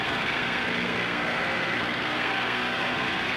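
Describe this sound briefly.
ParkZone Super Cub RC plane's electric motor and propeller heard from its onboard camera, a loud steady whine with wind rush on the microphone; the pitch shifts a few times with the throttle.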